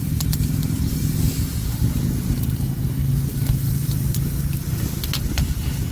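Wood fire in an open fire pit crackling, with about five sharp pops scattered through, the strongest about five seconds in, over a steady low rumble.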